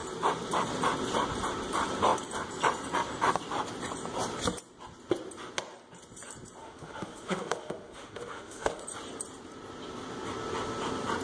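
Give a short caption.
A dog making noises while it plays with a plastic frisbee on a concrete floor, mixed with many quick clicks and scrapes.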